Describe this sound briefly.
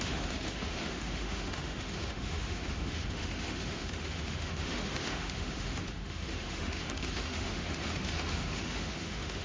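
Heavy rain falling on a car being driven: a steady hiss of rain over a low rumble from the car.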